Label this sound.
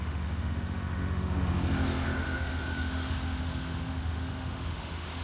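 engine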